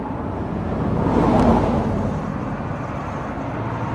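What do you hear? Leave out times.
Road traffic passing: two vehicles go by, each a slow rise and fall of tyre and engine noise.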